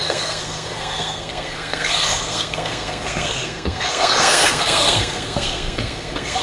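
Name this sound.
RC car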